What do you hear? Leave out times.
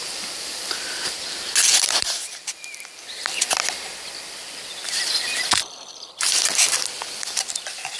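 Air Arms S200 .177 PCP air rifle being fired and handled.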